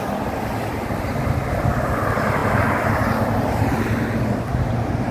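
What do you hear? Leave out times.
Road traffic.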